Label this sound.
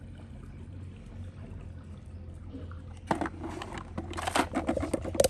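water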